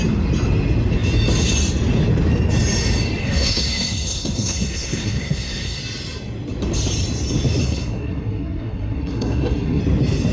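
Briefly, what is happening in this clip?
Freight train of container-carrying flatcars rolling past: a steady rumble of steel wheels on rail.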